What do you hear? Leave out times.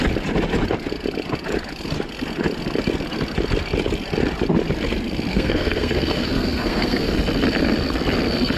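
Mountain bike rolling down a dirt forest singletrack: steady noise of the tyres on the trail and the bike rattling, with small knocks over roots and rocks.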